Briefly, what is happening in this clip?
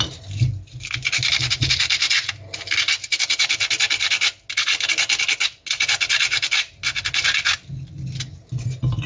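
Fast back-and-forth scrubbing of a small metal part with a yellow abrasive, scouring off black grime.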